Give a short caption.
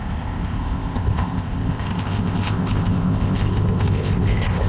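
Tram passing along the track, steel wheels running on the rails with a few sharp clicks and a thin steady whine.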